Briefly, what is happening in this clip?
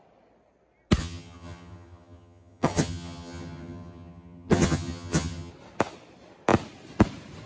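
Fireworks going off.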